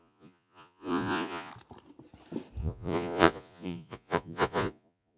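Handling noise from a phone being gripped: fingers rubbing over the microphone in a scraping rustle about half a second in, then a run of sharp knocks and clicks.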